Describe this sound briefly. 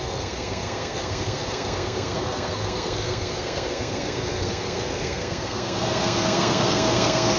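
Gleaner R60 combine running while harvesting soybeans: a steady, loud machine drone.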